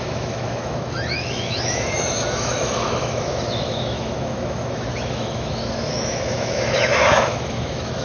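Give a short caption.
Dromida RC buggy's brushless motor whining as it is driven around, rising and falling in pitch again and again as it speeds up and slows.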